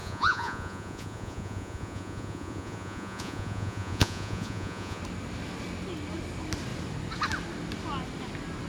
安邦公園, Zhonghe Dist., New Taipei City - in the Park
in the Park, Sony ECM-MS907, Sony Hi-MD MZ-RH1
New Taipei City, Taiwan, 29 June 2011, 22:11